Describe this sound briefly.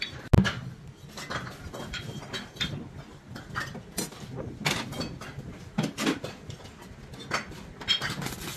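Irregular metallic clinks and knocks as metal tools and parts are handled during work on a staircase.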